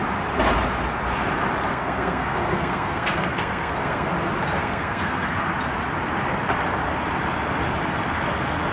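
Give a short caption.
Steady rumble of a demolition site, with the diesel of a crawler crane working a clamshell bucket, and traffic noise.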